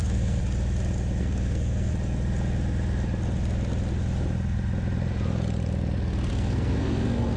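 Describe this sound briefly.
Harley-Davidson Road Glide's V-twin engine running while riding down a mountain road, its pitch shifting up and down a few times as the throttle changes, with wind rushing over the microphone.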